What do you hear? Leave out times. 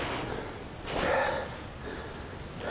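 A man breathing hard.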